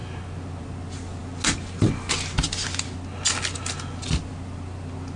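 Gloved hands handling trading cards and packs on a tabletop: a few sharp clicks and light rustles, the loudest about one and a half seconds in, over a faint steady low hum.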